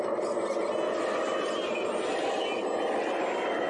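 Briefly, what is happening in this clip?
Radio-controlled wheel loader and Volvo A40G articulated dump truck models working.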